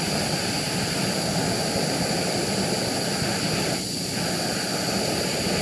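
Torch flame running with a steady rushing noise while it heats a nail red-hot for soldering; the noise dips briefly about three and a half seconds in.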